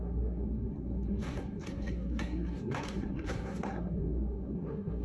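A cat pawing at and flipping up its rubber feeding mat: a run of light clicks and scrapes in the middle, over a steady low hum.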